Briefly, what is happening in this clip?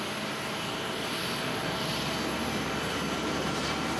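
Boeing 787-8's Rolls-Royce Trent 1000 turbofans at takeoff power during the takeoff roll.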